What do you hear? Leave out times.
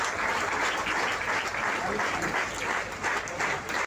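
Audience applauding, a dense patter that thins into more distinct claps.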